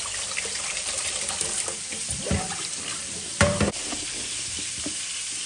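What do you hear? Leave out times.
Water running into a plastic bowl in a stainless steel kitchen sink while fruit is rubbed and washed in it by hand, with scattered knocks and clicks.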